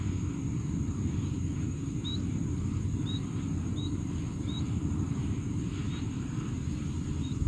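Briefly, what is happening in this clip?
Outdoor ambience by a wetland pond: a steady low rumble throughout.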